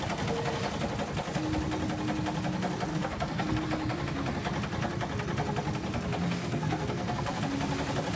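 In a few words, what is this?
boat engine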